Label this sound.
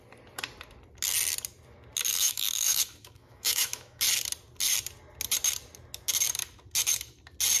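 ratchet wrench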